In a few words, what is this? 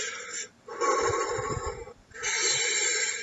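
breathing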